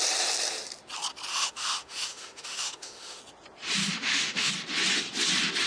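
Wooden gunstock being worked by hand with an abrasive. There is about a second of steady rubbing, then a run of short back-and-forth strokes, roughly three a second, with a brief pause midway.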